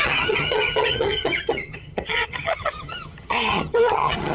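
Loud, high-pitched laughter in short bursts, breaking into harsh cough-like outbursts in the second half.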